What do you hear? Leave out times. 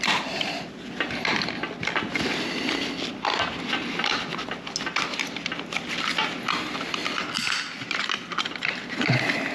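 Irregular clicks and taps of a J1772 EV charging handle's housing parts being handled, lined up and pressed together by hand.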